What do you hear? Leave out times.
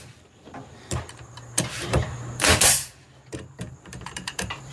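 Pneumatic nail gun driving nails into wood.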